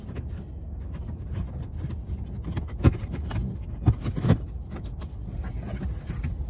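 Lexus IS plastic side air vent being pressed into the dash: light plastic handling, with a few sharp clicks about halfway through as its mounting clips snap into place, over a faint steady low background.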